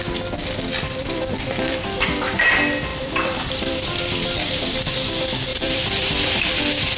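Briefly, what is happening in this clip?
A salmon fillet frying in a pan.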